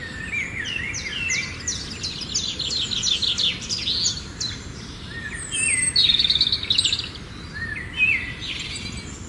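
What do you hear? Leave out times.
Several wild birds singing faintly, with a mix of short chirps, quick up-and-down whistles and fast trills, over a low background hiss.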